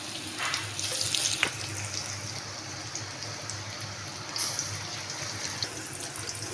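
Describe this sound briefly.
Pakora batter deep-frying in hot oil in a steel pan, a steady sizzle, with a few sharp clinks against the pan.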